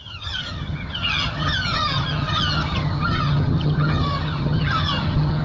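A flock of gulls calling, short cries repeating and overlapping, over a steady low rumble. The sound fades in just after the start.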